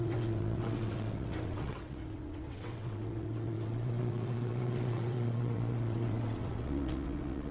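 Alexander Dennis Enviro200 bus's diesel engine running with a steady low hum, heard from inside the passenger saloon, with a few faint rattles and clicks.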